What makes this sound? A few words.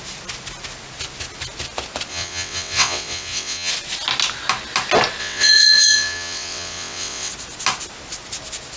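paper blotting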